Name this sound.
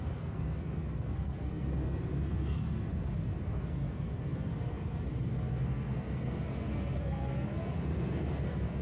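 traffic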